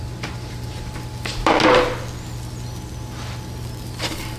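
A sharp metallic clank with a brief ring about two seconds in, a faint click before it and a lighter knock near the end, over a low steady hum: metal kitchenware handled at the oven while roasting sweet potatoes are checked.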